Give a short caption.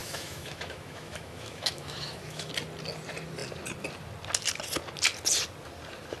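A person chewing a saucy tiger prawn close to the microphone: wet mouth smacks and clicks at an uneven pace.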